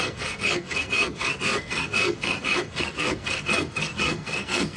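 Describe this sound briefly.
A steady rushing hiss.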